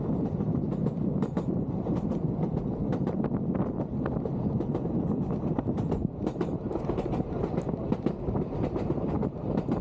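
Vintage Sóller railway train running along the track: a steady rumble of the carriages with irregular clicks and short squeals from the wheels on the rails.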